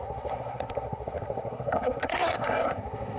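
Dirt bike's single-cylinder engine idling with an even, steady beat. About two seconds in there is a brief, loud burst of noise.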